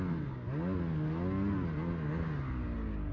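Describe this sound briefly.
Ski-Doo 850 E-TEC Turbo R two-stroke snowmobile engine revving up and down over and over as the throttle is worked.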